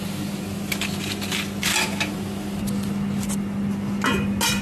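Metal cooking pots and utensils knocking and clinking as they are handled, a few separate sharp knocks, the loudest two near the end, over a steady low hum.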